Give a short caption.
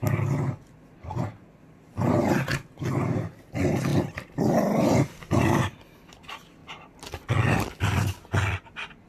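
Beagle growling in repeated short bursts while it tugs on a rubber toy.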